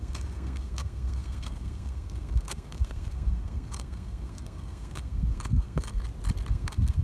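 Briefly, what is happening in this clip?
Fine metal tweezers picking and scraping at a small lump of crumbly greensand, giving faint gritty scratches and scattered light clicks at an uneven pace, over a low rumble.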